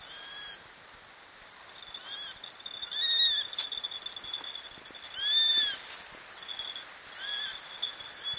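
Eurasian sparrowhawk calling: six drawn-out calls, each rising then falling in pitch, spaced one to two seconds apart. The loudest two come about three and five and a half seconds in.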